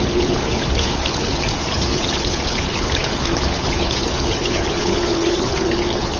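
A small waterfall trickling and splashing down a rock wall: a steady pour of water with many small splashes.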